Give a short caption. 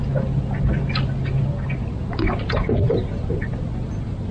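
Crappie being reeled in and swung aboard a fishing boat: scattered light clicks and taps from the reel and tackle.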